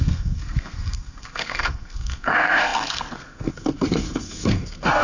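Water splashing and sloshing as a hooked fish thrashes at the surface beside a kayak, with irregular knocks and clicks of handling against the hull, a burst of splashing about two and a half seconds in and one sharp knock near the end.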